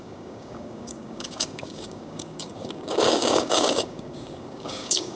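A person eating: noodles slurped into the mouth in one loud hissy pull about three seconds in and a shorter one about two seconds later, with scattered small biting and chewing clicks.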